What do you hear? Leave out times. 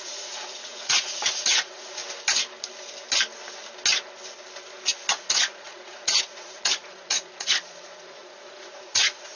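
Sweet potato noodles, chicken and vegetables sizzling in a steel wok.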